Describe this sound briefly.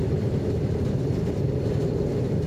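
Airbus A321 heard from inside the cabin on final approach: steady jet engine and airflow noise.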